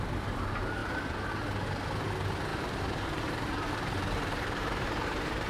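Steady city street traffic: a low rumble of vehicle engines running, with no single sudden event standing out.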